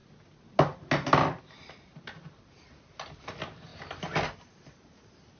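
Plastic make-up tubes and cases clattering and rustling as a hand rummages through a cosmetics bag, in two bursts of clicks and rattles: one about half a second in, another from about three to four seconds in.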